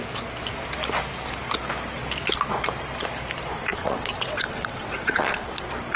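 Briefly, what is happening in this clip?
Gum chewing close to the microphone: irregular smacks and clicks throughout.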